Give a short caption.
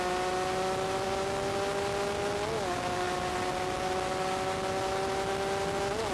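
Kawasaki Ninja RR 150 two-stroke engine accelerating hard at full throttle.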